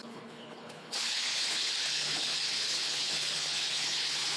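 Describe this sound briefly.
Pneumatic hiss from a Kawasaki robot arm's air-driven gripper.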